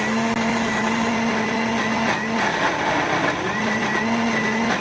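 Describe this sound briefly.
Electric countertop blender running steadily as it grinds a wet spice paste (bumbu), its motor hum wavering in pitch.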